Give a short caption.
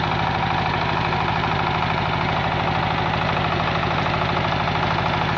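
Generator set's engine running steadily at an even, fast beat, loud and unchanging, while the set puts out about 220 volts.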